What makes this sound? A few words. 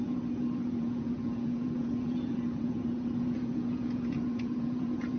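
machine hum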